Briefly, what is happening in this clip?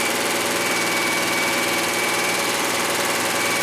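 Freshly rebuilt engine of a 1982 Ford F-150 running steadily at a fast idle to break in its new flat-tappet camshaft.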